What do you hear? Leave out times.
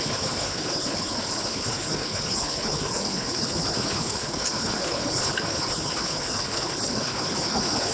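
Steady chorus of forest insects.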